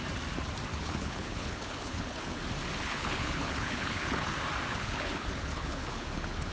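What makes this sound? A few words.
rain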